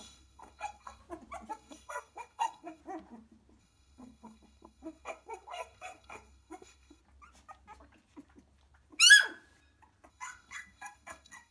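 Three-week-old cockapoo puppies squeaking and whimpering in quick runs of short cries, with one much louder, high-pitched yelp about three-quarters of the way through.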